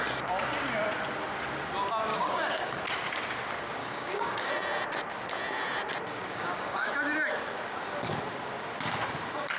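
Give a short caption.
Football players shouting and calling out in short bursts across the pitch, with a few sharp thuds of the ball being kicked.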